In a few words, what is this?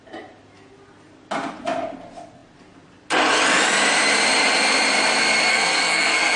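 food processor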